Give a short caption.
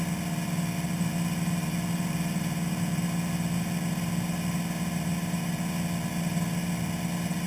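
Light single-engine airplane's piston engine and propeller running steadily in flight, heard from inside the cockpit: a loud, unchanging drone with a strong low hum.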